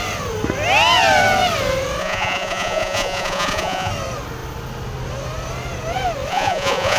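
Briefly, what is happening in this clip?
Brushless motors of an Eachine 180mm tilt-rotor multirotor, run on a 4S LiPo, screaming in flight, the whine swooping up and down in pitch with each throttle punch.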